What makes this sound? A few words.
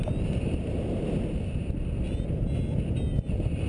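wind noise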